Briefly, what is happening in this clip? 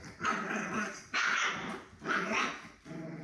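Puppy growling in a string of short bouts.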